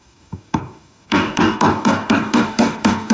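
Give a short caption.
Claw hammer tapping wooden dowels into the edge of a shelf panel.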